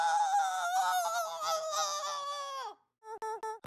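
A boy's voice shrieking one long, high-pitched, strained note for about three seconds, then a few short, quick yelps near the end, with a sharp click among them.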